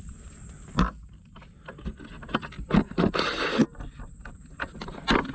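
Hiker's footsteps with scattered knocks and scuffs, and a brief rustling scrape a little past the middle that ends in the loudest knock.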